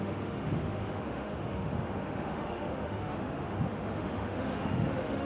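Steady low rumble of vehicle engines and street traffic, with a car driving past near the end.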